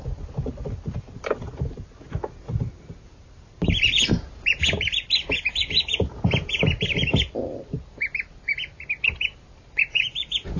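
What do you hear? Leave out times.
Young ducklings peeping in high, rapid clusters, with scattered soft knocks from them moving about in the brooder.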